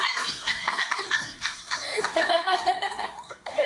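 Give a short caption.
A woman laughing hard in loud, breathless peals.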